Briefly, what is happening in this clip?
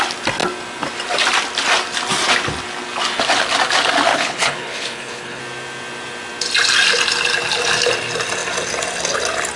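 Fresh gasoline sloshing inside a plastic lawnmower fuel tank as it is shaken to rinse out grass shavings and dirt.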